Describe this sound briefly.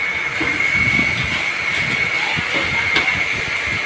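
Steady hum of workshop machinery with a constant high whine, and a few light metallic clicks and knocks as a steel mould block is handled on a metal bench.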